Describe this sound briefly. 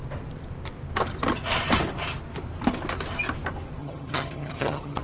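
Kitchenware clinking and clattering over a steady low hum.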